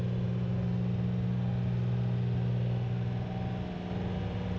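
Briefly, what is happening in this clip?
A motor vehicle's engine running steadily as a loud low drone, with small shifts in pitch as its speed changes a little.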